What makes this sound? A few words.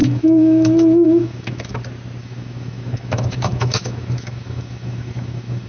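humming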